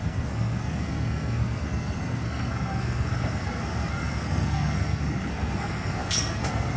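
Lincoln Town Car's V8 engine running low and steady as the car rolls slowly closer, with a brief hiss about six seconds in.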